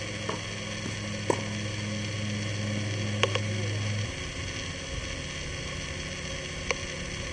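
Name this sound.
tennis ball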